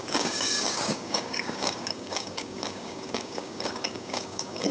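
A man faintly chewing and biting a piece of chicken thigh: soft, scattered crunchy clicks, with one sharper click near the end.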